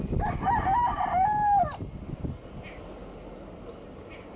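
A rooster crows once: a loud call of about one and a half seconds that steps in pitch and falls away at the end. It sounds over the low rumble of an approaching EMU electric local train.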